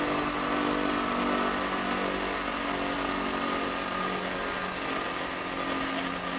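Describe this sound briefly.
Delta Triple Duty double-ended grinder's electric motor running steadily, a constant hum with a fainter higher tone.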